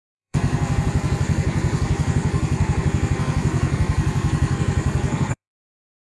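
Motorcycle engine idling, an even low pulse of about ten beats a second that starts abruptly about half a second in and cuts off suddenly near the end.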